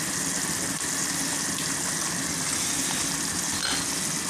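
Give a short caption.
Large pot of fried tomato stew simmering on the stove, a steady quiet sizzle and bubble.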